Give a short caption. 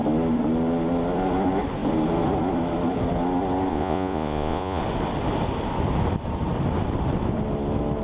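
Husaberg enduro motorcycle engine under hard riding, heard from a helmet camera, with wind rush on the microphone.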